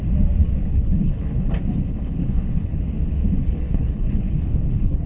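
Steady low rumble of a passenger train running along the track, heard from inside the carriage, with a light click about two seconds in.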